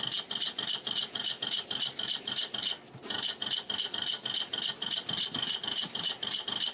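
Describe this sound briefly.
Airless paint spray gun spraying.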